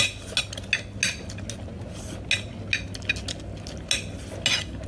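Metal spoon and fork clinking and scraping against ceramic bowls and a plate while eating: a dozen or so sharp, irregular clinks.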